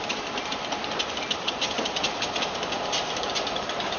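Freight train's wheels clicking and clattering over the rails at a road crossing: a quick, irregular run of sharp clicks, thickest in the middle of the stretch.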